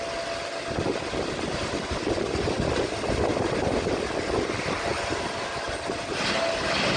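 Dump truck's diesel engine running while the tipper bed is hydraulically raised to dump a load of soil, with wind buffeting the microphone. It grows louder about six and a half seconds in as the engine works harder.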